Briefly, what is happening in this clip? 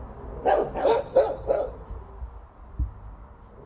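A dog barking in three short bouts.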